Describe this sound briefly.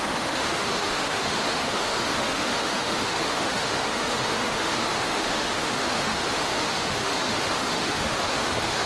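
Mountain stream running over rocks: a steady, unbroken rush of water.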